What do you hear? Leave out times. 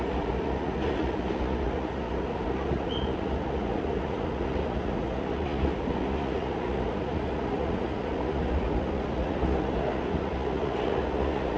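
New York City subway car running through a tunnel, heard from inside the car: a steady, loud rumble of wheels on rail and car body rattle, with occasional faint clicks.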